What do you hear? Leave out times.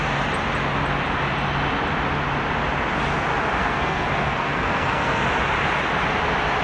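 Boeing 787-8's Rolls-Royce Trent 1000 turbofan engines running at low taxi power as the airliner rolls slowly past: a steady jet rush with a low hum.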